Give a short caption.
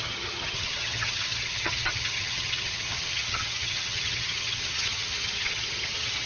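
Food sizzling in a hot pan, a steady crackling hiss with scattered light clicks of utensils.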